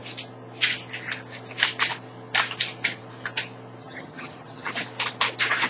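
Sheets of paper rustling and crackling as they are handled and sorted, in many short irregular bursts.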